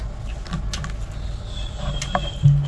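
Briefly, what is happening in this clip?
Steady low drone of a passenger ship's engines, with scattered light clicks and a few brief muffled knocks.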